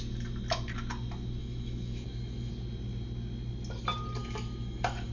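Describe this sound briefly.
Eggs going into a glass blender jar: a few light taps and clinks.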